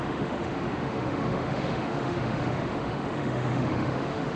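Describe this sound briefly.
A 1999 Carver 504 motor yacht's engines running steadily at low speed as the boat manoeuvres slowly out of its marina slip: a constant low hum.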